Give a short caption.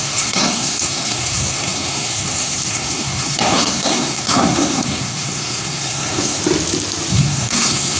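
Raw banana kofte deep-frying in hot oil, a steady sizzle.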